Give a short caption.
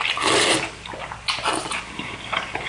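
Metal spoon clinking and scraping against a ceramic soup bowl at irregular intervals, with chewing and slurping of soup between the clinks.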